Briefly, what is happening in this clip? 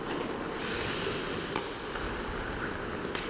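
Ice hockey play: skate blades scraping the ice over a steady rink noise, broken by sharp clacks of sticks and puck.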